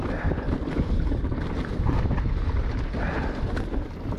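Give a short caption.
Riding noise from a Rocky Mountain Altitude Powerplay e-mountain bike on a fast descent: a steady rush of wind on the camera microphone over the rumble of the tyres rolling across leaf litter and stones, with scattered knocks from the bike over the rough ground.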